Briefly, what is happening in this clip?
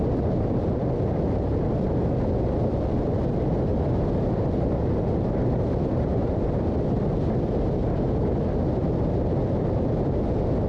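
Steady rush of wind and road noise on a motorcycle cruising at highway speed, heavy and low, with the engine buried in it.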